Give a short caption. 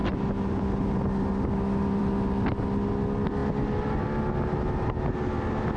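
Bass boat's outboard motor running steadily at speed, a constant drone, with wind buffeting the microphone.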